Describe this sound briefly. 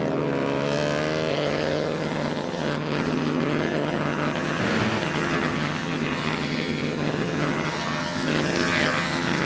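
Several Yamaha racing motorcycles at full throttle on a circuit, their engines revving up and down through the gears as they pass, the pitches of different bikes overlapping and rising and falling continuously.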